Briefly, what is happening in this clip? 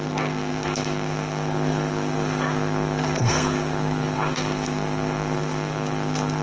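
A steady electrical mains hum, several even tones held without change. Over it are a few faint ticks and rustles of copper winding wire being pulled through and pressed into the stator slots.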